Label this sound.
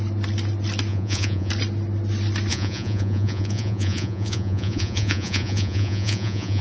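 food handling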